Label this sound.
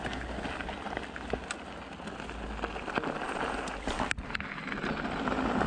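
mountain bike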